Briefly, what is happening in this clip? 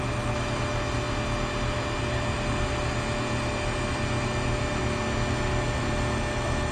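Creality Ender 3 3D printer running.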